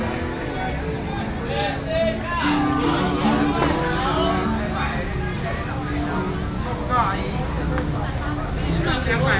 雙和市場, Wanhua Dist., Taipei City - Walking in the traditional market
Walking in the traditional market, traffic sound